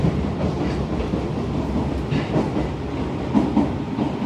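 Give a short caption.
Refurbished Osaka Metro 22 series subway car running, heard from inside the car: a steady rumble of wheels and motors under a faint whine that slowly falls in pitch.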